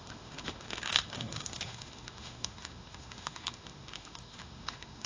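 Foil Pokémon booster pack being crinkled and torn open by hand: a string of irregular crackles, with a sharper crinkle about a second in.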